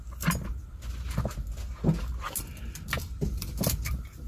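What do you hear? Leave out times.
Irregular light clicks and rattles of plastic electrical connectors and their wires being slid through a removed steering wheel.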